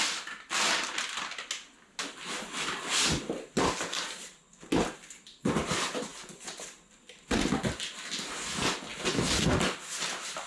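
Plastic packaging crinkling and cardboard boxes being opened and handled, in irregular rustling bursts.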